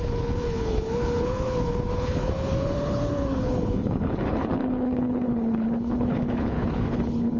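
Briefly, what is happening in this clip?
Six brushless Tiger MN1806 2300 kV motors spinning 5x3 two-blade props on a small hexacopter in flight, recorded onboard.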